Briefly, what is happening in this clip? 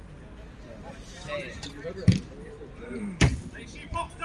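A football being kicked and passed on an artificial pitch: a handful of sharp, separate thuds of boot on ball.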